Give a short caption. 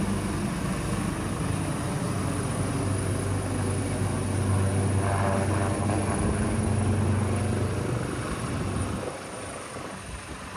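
Leonardo AW139 twin-turbine helicopter flying overhead.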